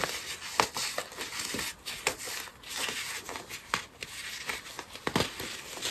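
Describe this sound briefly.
Layered baking soda blocks crushed and crumbled between the fingers: soft, powdery crunching in irregular bursts.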